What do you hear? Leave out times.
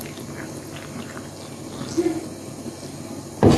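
Milk pouring softly into a glass blender jar of fruit and yogurt, with faint small ticks.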